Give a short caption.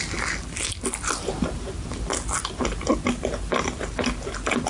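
A person chewing and biting into a chocolate cream-filled choux pastry, a dense run of short mouth clicks and smacks throughout.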